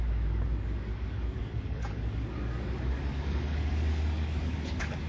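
Low, steady rumble of a nearby motor vehicle, its pitch stepping up slightly about two and a half seconds in, with a few sharp taps from footsteps on the concrete path.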